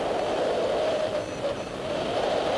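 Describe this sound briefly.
Wind noise from a paraglider's airflow rushing over the camera microphone in flight.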